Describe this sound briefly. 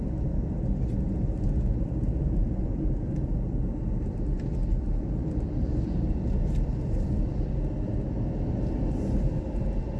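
Steady low rumble of a road vehicle on the move, heard from on board.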